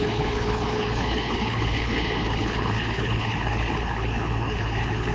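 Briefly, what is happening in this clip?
Mahindra diesel tractor engine running steadily under load.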